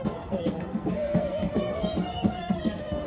Regent St, Marylebone, London, UK - Extinction Rebellion: Ode to Joy band and opera singers
Extinction rebellion fashion show. Blocked from traffic, two pink carpets were rolled out across Oxford Circus for a colourful imaginative fashion show, while the band and opera singer belted out Ode to Joy and other tunes.